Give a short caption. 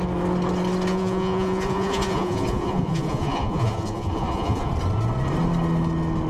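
Rally car's engine pulling at high revs, heard from inside the cabin.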